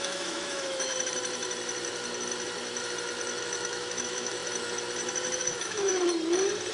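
Hand drill with an M35 cobalt bit running under load as it cuts through hardened leaf-spring steel, a steady motor whine. Near the end the pitch dips twice as the drill slows under load, just before the bit breaks through.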